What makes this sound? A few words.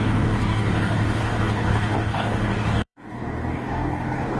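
lawn tractor engine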